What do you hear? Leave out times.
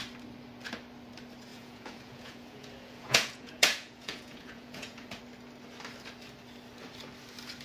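Sharp plastic clicks and snaps as a laptop's plastic case is pried apart with a plastic opening pick, its clips releasing.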